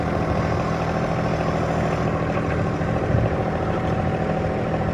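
Subcompact diesel tractor engine running steadily while towing a box blade through loose dirt.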